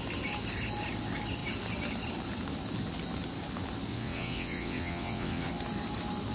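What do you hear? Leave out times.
A steady, high-pitched drone of a chorus of insects, with scattered short chirps over it.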